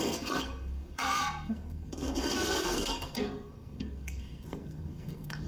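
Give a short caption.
Metal spoon scraping and rubbing against a metal cooking pot while thick chicken curry is spread over a layer of rice, in several scraping strokes with a few sharp clicks of spoon on metal.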